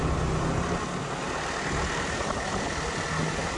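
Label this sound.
snowmobile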